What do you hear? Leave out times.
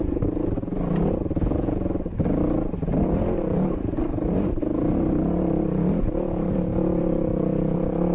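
Dual-sport motorcycle engine running while riding.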